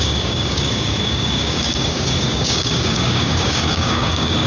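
Steady high-pitched trill of insects, probably crickets or cicadas, with faint rustling and a few light ticks, likely dry bamboo leaves underfoot.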